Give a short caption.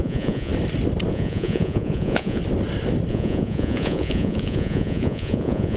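Steady rumble of wind on the microphone and mountain-bike tyres rolling over a dirt forest trail, with a few sharp rattles as the bike jolts over bumps.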